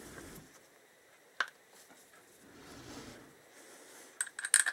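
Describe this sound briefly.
Small metal parts being handled and screws driven in with a hand screwdriver as a cover is fitted to a motorcycle engine's aluminium crankcase. A few scattered clinks and taps.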